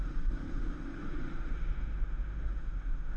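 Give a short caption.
Dirt bike engine running as it is ridden over a rough trail, its pitch rising again and again as the throttle is opened, over a constant low rumble.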